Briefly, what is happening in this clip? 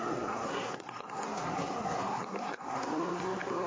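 R32 subway train running underground, a loud steady rumble.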